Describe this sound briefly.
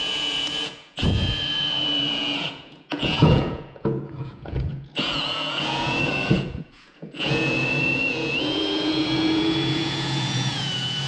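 Milwaukee M18 FUEL cordless drill-driver in drill mode and first (low) gear, driving a 22 cm lag screw into a wooden block through a 17 mm socket. The motor runs with a steady whine in several runs with short stops between them.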